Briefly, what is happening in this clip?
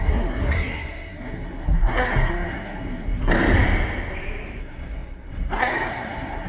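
Squash rally.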